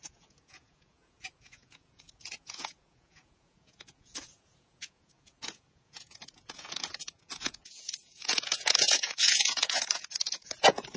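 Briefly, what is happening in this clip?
Hands packing dry hamster snacks: plastic bags crinkling, plastic boxes and lids being handled with light clicks, and a spoon scooping dry pellets out of a clear plastic canister.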